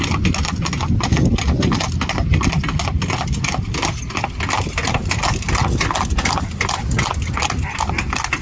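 Hoofbeats of a pair of Friesian horses trotting on asphalt while pulling a carriage: a fast, continuous run of clip-clops, clearest as they pass in the middle.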